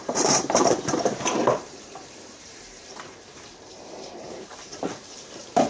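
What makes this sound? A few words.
drills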